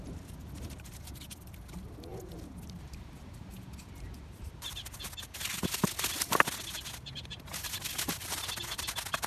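Plastic cling film crinkling and rustling as it is stretched and wrapped around wooden stool legs coated in paint stripper. It comes in two spells in the second half, with a sharp crackle in the first.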